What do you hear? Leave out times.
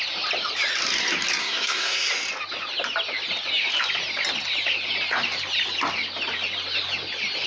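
A flock of young chickens cheeping and peeping nonstop, a dense high-pitched chorus of many birds at once.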